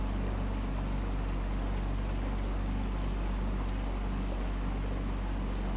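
Motorboat engine running steadily as the boat cruises along a canal, a low, even hum with a constant rushing noise over it.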